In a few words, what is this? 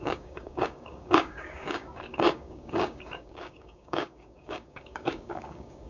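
chewing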